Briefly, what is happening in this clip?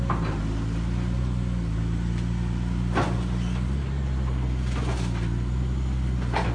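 Excavator's diesel engine running steadily, its pitch dipping and recovering several times as the hydraulics take load. Scattered sharp cracks and knocks of the house structure being broken apart.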